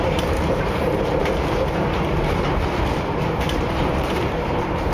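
Funicular car running down its rail track, heard from inside the car: a steady rumble of wheels on the rails with a few faint clicks.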